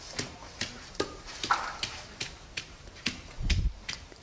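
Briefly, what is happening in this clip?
A pestle knocking irregularly on a stone grinding slab as leaves, garlic and onion are pounded into a paste.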